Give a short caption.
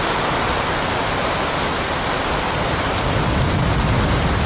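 Steady rain falling during a thunderstorm.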